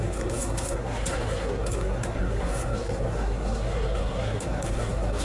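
2016 Panini Donruss soccer trading cards being handled: a run of light, irregular flicks and clicks as a card is slid into a plastic penny sleeve and the stack is flipped through by hand. A low steady hum runs underneath.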